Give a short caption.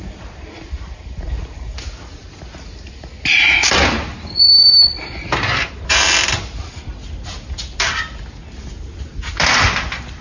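A door creaking and knocking as it is opened and shut, with scattered footsteps and handling clicks.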